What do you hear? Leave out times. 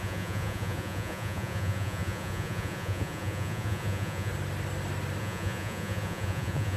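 High-speed passenger ferry underway at cruising speed: a loud, steady low engine drone with an even hiss above it.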